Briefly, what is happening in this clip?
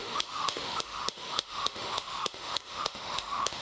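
Skipping rope slapping a hardwood floor on each turn during continuous jumping.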